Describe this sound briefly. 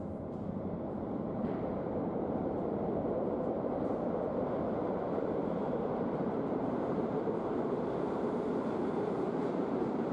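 Vintage R4 and R1/9 subway train arriving and running past along the platform.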